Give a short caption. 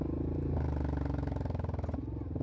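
Vehicle engine running steadily at cruising speed on an off-road trail ride.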